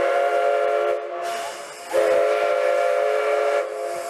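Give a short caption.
C11 steam locomotive's whistle sounding two long blasts with a short gap between them, each a steady chord of several tones.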